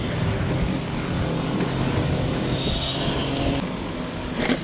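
Mountain bike tyres rolling on a concrete path, a steady low rumble with wind on the microphone, and a faint high hiss near the middle.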